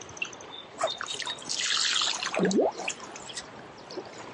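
Water dripping and splashing close by: a few plinking drops and a brief splash about one and a half seconds in, over a faint rush of moving water.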